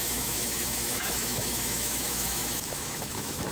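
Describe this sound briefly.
Kitchen faucet running, its stream splashing over bunches of herbs and green onions as they are rinsed by hand.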